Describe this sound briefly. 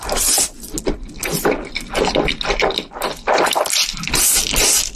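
Close-miked wet mouth sounds of a person slurping and chewing spicy stir-fried noodles.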